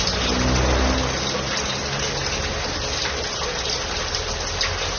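Aquarium filter's water running steadily, a continuous splashing hiss.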